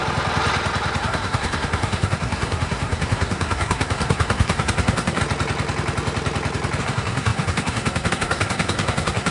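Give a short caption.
Engine of the well-drilling pump running steadily, forcing clean water down the well casing.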